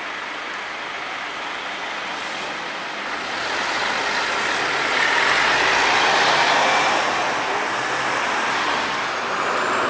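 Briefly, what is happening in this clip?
Street traffic.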